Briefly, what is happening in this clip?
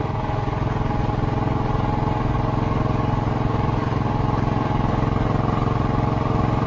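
Royal Enfield Classic 500's single-cylinder engine pulling steadily at cruising speed through a Hitchcock's aftermarket exhaust, heard from the rider's seat.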